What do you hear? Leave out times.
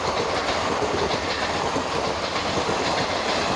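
Passenger coaches of a train passing at speed, a loud steady rush of wheel and rail noise.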